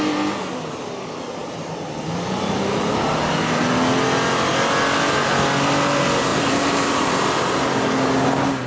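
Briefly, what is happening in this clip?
Off-road 4x4 engine revving hard while driving over desert sand dunes, its pitch rising and falling with the throttle, over a constant rushing hiss.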